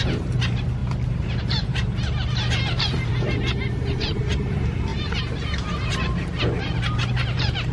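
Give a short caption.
A flock of aviary finches, zebra finches among them, giving many short chirping calls all through, over a low steady hum.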